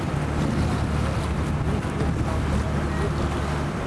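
A boat's engine running steadily under way, a low drone with the wash of water and wind buffeting the microphone.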